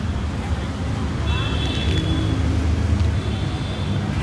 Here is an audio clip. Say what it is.
Sound of air pump at a gas station
Sound of an air pump at a gas station (often known as a petrol bunk or a petrol pump locally) in Bengaluru, Karnataka state, India in a winter evening.
air-pump, Bengaluru, bengaluruconfinementsoundscape, gas-station, India, Karnataka